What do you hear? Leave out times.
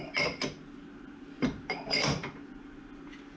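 Glass tumblers being handled on a wooden shelf, clinking against each other and the shelf in two quick clusters of about three sharp ringing clinks each.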